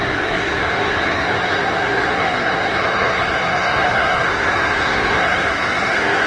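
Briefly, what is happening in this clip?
Yamaha YZF-R6 race bike's inline-four engine pulling hard at high revs, its pitch rising slowly.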